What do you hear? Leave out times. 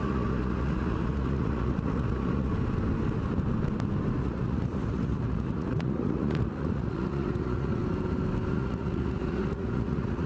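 Yamaha FZR sport bike's inline-four engine pulling at high revs at highway speed, its pitch climbing slowly.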